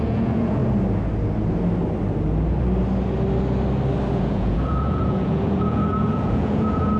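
Volvo L70 wheel loader's diesel engine working, its note shifting in pitch as it pushes and manoeuvres. From about four and a half seconds in, its reversing alarm beeps about once a second.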